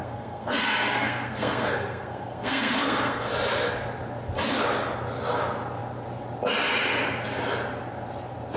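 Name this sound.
breathing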